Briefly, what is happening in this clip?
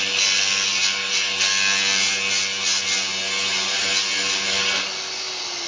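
Angle grinder with a Bisazza glass-mosaic cutting blade running at full speed, grinding a curved cut through glass mosaic tiles with a steady hiss.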